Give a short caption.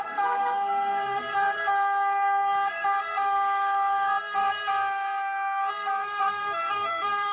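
Several ambulance sirens sounding together as a column of ambulances drives past, their tones overlapping into a loud, steady chord.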